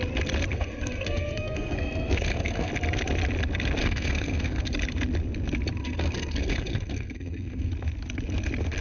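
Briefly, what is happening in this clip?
Scooter ridden fast over a rough woodland dirt path: a steady low rumble with constant rattling and clicks from the bumpy ground.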